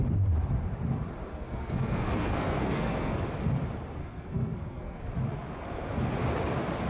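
Small waves breaking and washing over a rock seawall, the surf swelling twice, about two and six seconds in, with wind buffeting the microphone.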